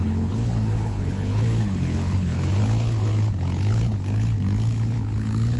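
Quad bike (ATV) engine revving up and down under load as it ploughs through a muddy creek, with water splashing. It starts and stops abruptly.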